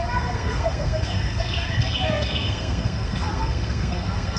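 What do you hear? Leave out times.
Small birds chirping and calling.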